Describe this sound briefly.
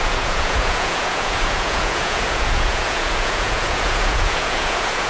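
Small waves breaking and washing up a sandy beach, a steady surf hiss.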